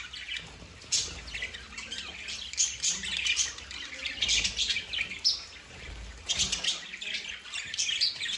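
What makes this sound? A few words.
budgie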